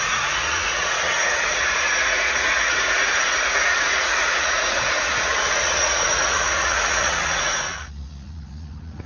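Model high-speed train running over the viaduct's track: a steady rushing hiss of wheels and motor that cuts off abruptly about eight seconds in. After that, quieter rolling with a couple of clicks.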